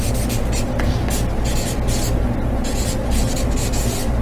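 Felt-tip marker writing on flip-chart paper, a quick run of short scratchy strokes that stops shortly before the end, over a steady low hum.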